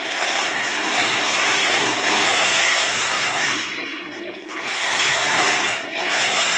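Plastic wheels of a baby walker rolling back and forth across a smooth tiled floor: a rushing rumble that swells and eases a few times.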